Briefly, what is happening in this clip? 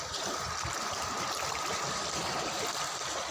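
Shallow sea water washing and lapping against a concrete seawall and rocks, a steady trickling, splashing wash.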